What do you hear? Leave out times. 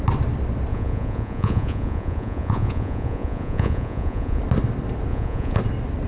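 Basketball bouncing on a concrete court.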